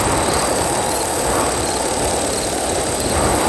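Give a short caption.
Sound-designed night ambience.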